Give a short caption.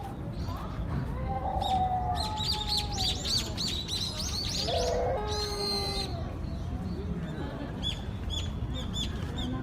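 Outdoor birdsong: small birds chirping over and over.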